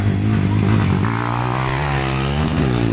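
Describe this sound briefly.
Dirt bike engines running as the bikes race on a dirt track.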